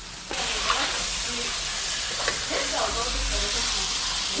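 Hassar fish going into a pot of hot curry: a sizzle that starts suddenly about half a second in and keeps on steadily.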